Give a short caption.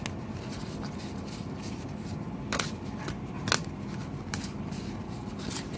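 Scattered light clicks, taps and rustles of trading cards being gathered and sorted by hand, over quiet room tone.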